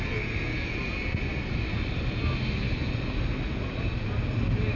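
Steady outdoor background noise with a low rumble and hiss, and a single sharp click just over a second in.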